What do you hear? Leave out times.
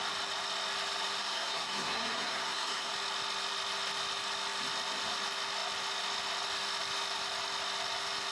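CNC wood lathe cutting a spinning wooden blank into a spindle: a steady whine from the machine with the hiss of the cutter shaving wood.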